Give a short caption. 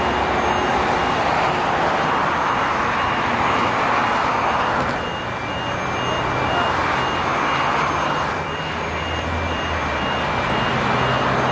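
Heavy construction machinery running steadily, with a low engine hum under a broad mechanical drone, and a warning alarm beeping in an even, continuous series.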